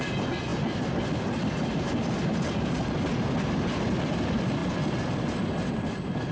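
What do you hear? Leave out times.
Freight train of railway tank cars rolling steadily past, their wheels clattering over the rail joints with a continuous rumble.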